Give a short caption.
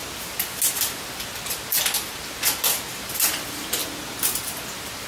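Small, irregular clicks and light crinkling as a double-edge razor blade is unwrapped from its paper wrapper and loaded into a Gillette Super Speed twist-to-open safety razor, with a dozen or so sharp ticks scattered through.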